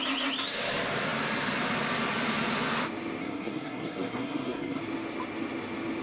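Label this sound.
diesel engine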